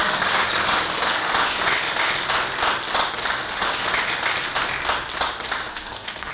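An audience applauding a speech that has just ended: many hands clapping, loudest at first and slowly dying down.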